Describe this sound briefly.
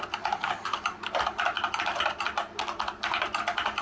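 Fast touch-typing on a Dactyl Manuform split keyboard with silicone-lubed Gateron Brown tactile switches in a wood-filament case.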